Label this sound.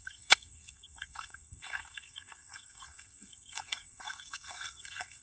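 mud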